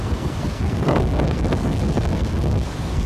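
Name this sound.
wind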